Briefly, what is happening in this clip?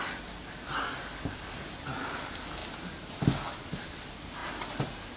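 Two men grappling on a carpeted mat: hard breathing and short exhalations, with bodies and gloves scuffing on the mat and scattered soft thumps.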